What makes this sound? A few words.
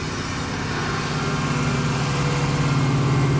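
air compressor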